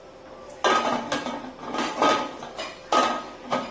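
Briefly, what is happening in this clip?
Metal pressure cooker being closed: the lid clanks and scrapes against the pot as it is set on and locked.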